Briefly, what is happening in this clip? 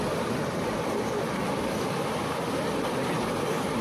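Shallow mountain stream rushing steadily over rocks right at the microphone, a constant loud water noise, with faint voices of people in the background.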